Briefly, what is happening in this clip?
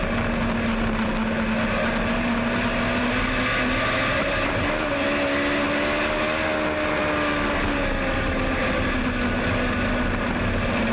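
Legend car's Yamaha four-cylinder motorcycle engine at racing speed, heard loud from inside the cockpit.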